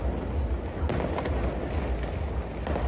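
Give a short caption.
New Year's Eve fireworks and firecrackers going off.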